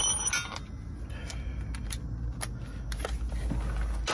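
A metal bit clinks into a cordless drill/driver with a short ringing tone that fades within the first half second, followed by light clicks and taps of tool handling, and one sharp, louder burst near the end.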